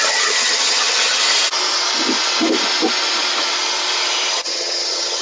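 Compressed air hissing steadily out of a cracked-open air line fitting on a truck's air brake chamber, the leftover pressure in the air brake system bleeding off. The hiss steps down in level about one and a half seconds in and again near the end, with three light knocks about halfway through.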